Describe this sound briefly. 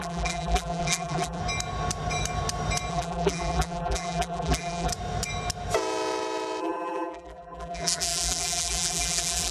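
CSX diesel locomotives passing at close range, engines running.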